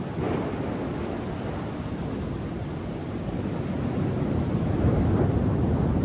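Heavy rain in strong wind, with gusts buffeting the microphone in a steady low rumble; the noise swells a little about four and a half seconds in.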